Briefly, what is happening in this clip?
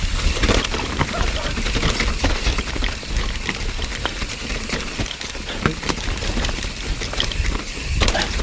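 Mountain bike descending a steep, rocky trail covered in wet leaves: tyres rolling over leaves and rocks and the bike rattling and clattering in a dense run of sharp knocks, over a steady low rumble of wind on the camera microphone.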